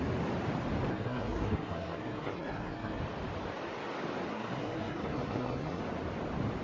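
Ocean surf washing onto a rocky shore in a steady rush, with wind gusting on the microphone.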